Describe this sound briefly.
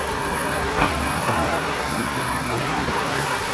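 City street traffic: car and heavy-vehicle engines running and passing with a steady low rumble.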